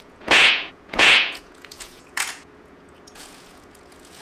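Two quick, loud whooshes about a second apart, then a single sharp click near two seconds in.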